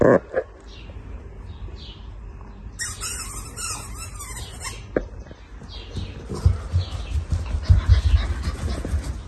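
Golden retriever puppy: a high squeal about three seconds in that lasts about two seconds, then soft low thuds near the end as it moves about on the artificial grass.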